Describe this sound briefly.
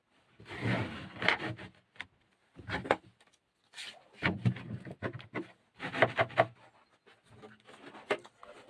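A jigsaw cuts through a hardwood board.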